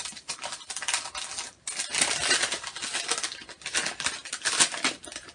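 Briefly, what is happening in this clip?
Small gift wrapping being torn open and crinkled by hand as a little package is unwrapped.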